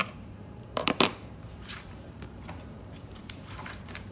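Paper instruction leaflet being handled and unfolded: a crisp rustle at the start and a louder double rustle about a second in, then faint scattered paper crackles.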